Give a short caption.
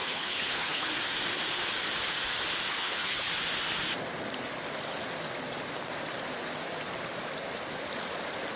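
Flash-flood water rushing: runoff pouring in waterfalls down red sandstone ledges, and muddy water churning over slickrock and through a swollen creek.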